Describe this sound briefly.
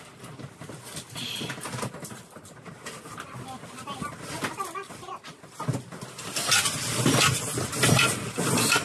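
Knocks and clatter of wooden table parts being handled and fitted together during assembly.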